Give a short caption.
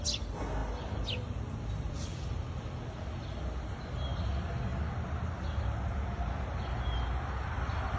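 Steady low traffic rumble, with a bird giving short, quick down-slurred chirps several times.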